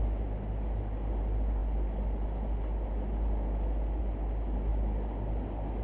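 Bass boat running at speed under outboard power: a steady, loud rumble of the outboard motor mixed with rushing wind and water.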